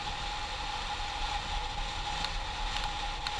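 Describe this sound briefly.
Motorcycle riding along.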